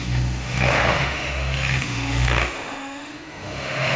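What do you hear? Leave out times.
Compass 700 radio-controlled helicopter flying aerobatics, its rotor and drivetrain whine rising and falling in pitch as it manoeuvres.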